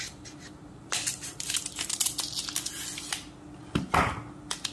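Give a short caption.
A packet of citric acid being torn open and crinkled by hand.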